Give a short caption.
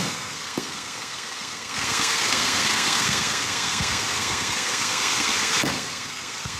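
Fireworks going off: several sharp bangs, with a loud, steady hissing rush of spark fountains.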